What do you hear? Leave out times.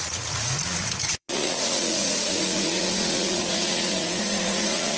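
Modified mud-bog trucks' engines revving loud as they drive through a mud pit, the pitch sweeping up and down with the throttle.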